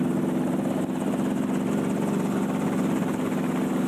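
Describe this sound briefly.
Helicopter engine and rotor heard from inside the cabin in flight: a loud, steady hum of engine tones over rushing noise.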